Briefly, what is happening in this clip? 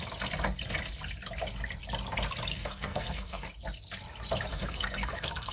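Kitchen sink spray head running steadily, water spraying over a frog held in the hands and splashing into a plastic tub.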